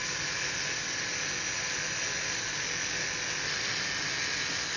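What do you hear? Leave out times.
LEGO Power Functions electric motor and plastic gear train whirring steadily as the small Technic vehicle drives.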